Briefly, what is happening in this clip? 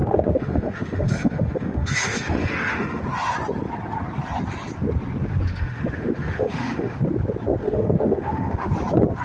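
Road and engine noise of a moving car, heard from inside the cabin as a steady low rumble.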